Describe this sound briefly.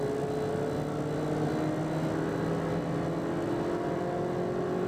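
A car's engine and road noise while driving.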